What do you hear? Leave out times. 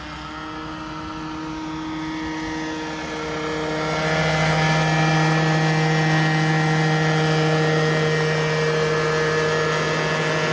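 Petrol-engined Vario Bell 212 radio-controlled scale helicopter flying.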